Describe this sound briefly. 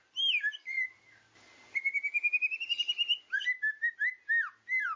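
White-rumped shama (murai batu) singing in full voice: bursts of quick sweeping whistled notes mixed with sharp clicks, broken by short pauses.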